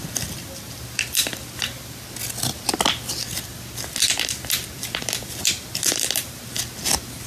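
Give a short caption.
Homemade pop-it fidget made from a cut-out piece of a plastic water bottle's side, pressed with fingertips: thin plastic snapping in and out with irregular sharp clicks and crackles, some single and some in quick clusters.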